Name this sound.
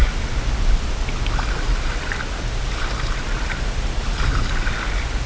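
canoe paddle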